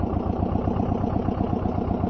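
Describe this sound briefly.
Small tractor's engine running steadily while driving, heard from the driver's seat.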